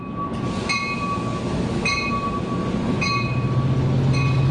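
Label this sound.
crossing bell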